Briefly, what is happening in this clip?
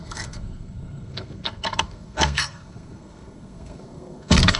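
Small metal clicks and taps from the pen door's latch and hardware being handled.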